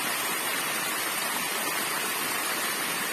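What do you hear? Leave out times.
Small waterfall: thin streams of water dropping a short way onto rocks and splashing, a steady, even rushing that is bright and hissy with little low rumble.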